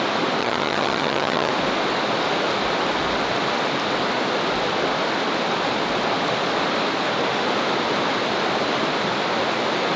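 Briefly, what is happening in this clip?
Steady rush of a fast, shallow creek tumbling over rocks through whitewater riffles.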